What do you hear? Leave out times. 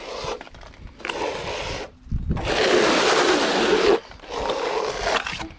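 Render being worked onto a wall with a trowel.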